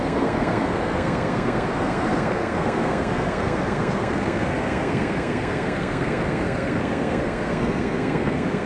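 A flooded mountain stream rushing steadily, its muddy water carrying glacier ice and rock debris.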